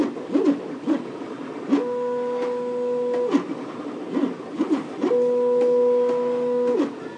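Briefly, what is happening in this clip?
MakerBot Replicator Mini 3D printer at work.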